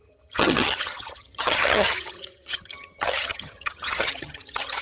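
Hands splashing and scooping in a shallow hole of muddy water, about five irregular splashes roughly a second apart, the loudest near two seconds in.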